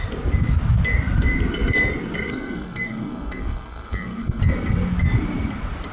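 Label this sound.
spoon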